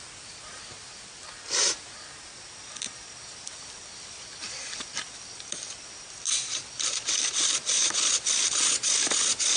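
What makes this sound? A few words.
bow drill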